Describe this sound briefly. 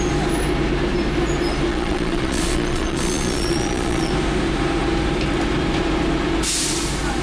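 Cummins LT10 inline-six diesel of a Leyland Olympian double-decker bus running steadily under way, heard from inside the lower deck.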